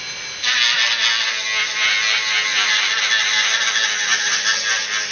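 A small handheld rotary tool wet-grinding a glass paperweight with a 600-grit wet-and-dry abrasive pad. After a faint motor whine, a loud, rough grinding hiss starts suddenly about two-thirds of a second in, as the spinning pad meets the wet glass, and carries on steadily. It is the stage of grinding out the last of a chip before polishing.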